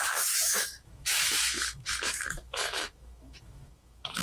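Kinetic sand crunching and crumbling under the hands in about five short hissy bursts, the longest right at the start and another near the end.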